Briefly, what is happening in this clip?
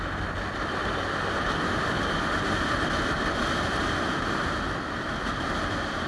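Triumph Rocket 3 Touring motorcycle cruising along: steady engine and road rumble with wind rushing over the handlebar-mounted microphone.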